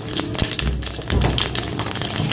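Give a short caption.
Mustard and fenugreek seeds frying in hot mustard oil: a light sizzle.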